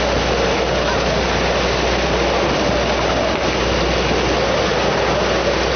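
Strong wind and rough sea around a sailboat at the helm in cyclonic conditions: a steady, loud rush of wind and water with a low rumble. A single sharp click sounds a little past halfway.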